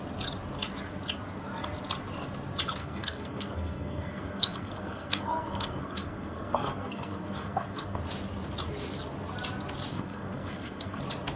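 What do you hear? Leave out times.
Close-miked wet eating sounds: fingers squishing and mixing curry-soaked rice by hand, with chewing and sharp wet mouth smacks.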